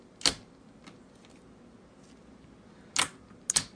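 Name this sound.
slime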